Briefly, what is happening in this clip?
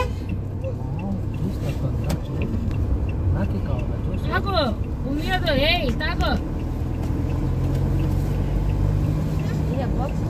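Car driving, heard from inside the cabin as a steady low rumble of engine and road.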